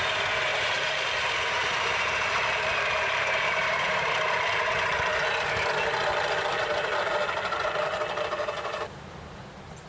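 Electric miter saw motor with a whine that falls slowly in pitch as the blade winds down after cutting PVC pipe. The noise cuts off suddenly near the end.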